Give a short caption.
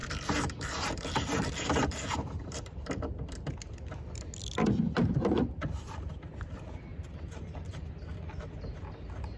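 Hand ratchet driver with a Torx 30 bit, clicking rapidly as headlamp retaining screws are undone, in two long runs with a short break between.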